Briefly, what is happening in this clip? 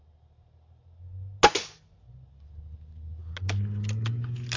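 An air rifle shot.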